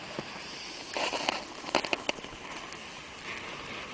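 Snowboard sliding and scraping through loose snow: a steady hiss with a few sharper crunching scrapes about one and two seconds in.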